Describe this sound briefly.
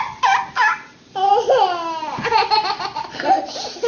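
A baby laughing in repeated bursts through a peekaboo game.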